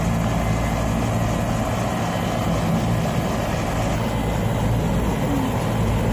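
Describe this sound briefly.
Helicopter on the ground with its engines running up.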